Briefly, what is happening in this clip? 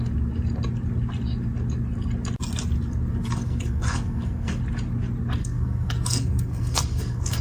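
A person biting and chewing crispy fried chicken close to the microphone.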